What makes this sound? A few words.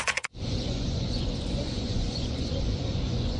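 wrapping paper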